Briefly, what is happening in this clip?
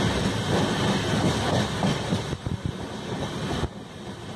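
Indian Railways passenger train running along the line, heard from a coach window: wheels clacking over rail joints over the steady rumble of the running gear.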